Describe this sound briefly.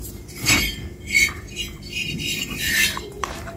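Metal cylinder barrel of a Yamaha RX100 cylinder kit being handled: a few short scrapes and rubs.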